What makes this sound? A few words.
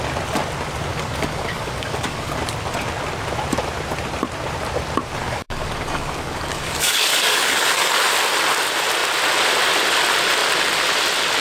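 frying oil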